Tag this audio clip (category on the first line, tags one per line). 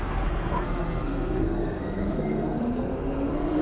Sound effects > Vehicles
vehicle
tramway
transportation